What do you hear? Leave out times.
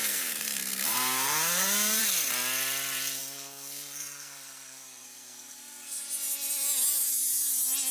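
Small two-stroke petrol engine of a large-scale RC baja buggy being driven hard.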